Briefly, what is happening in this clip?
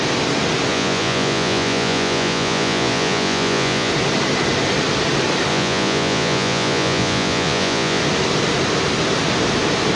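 WashTec rollover car-wash gantry in its drying stage: its dryer blowers send a steady rush of air over the car as the gantry travels along it.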